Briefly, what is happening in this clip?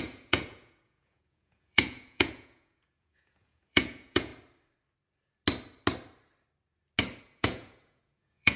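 Hammer striking a metal stair tucking tool, driving carpet into the crease between tread and riser.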